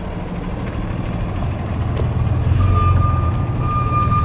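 A vehicle backup alarm beeping at one pitch, a series of long beeps with short gaps that starts a little past halfway, over a steady low rumble.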